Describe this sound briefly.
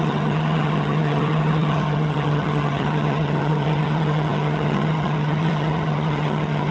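Interior running noise of a Tokyo Metro Ginza Line subway train under way: a steady rumble of wheels and running gear with a constant low hum.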